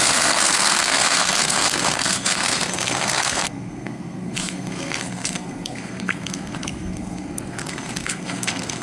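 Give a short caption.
A sheet of parchment paper crinkling and rustling as it is folded and wrapped around a toasted sandwich.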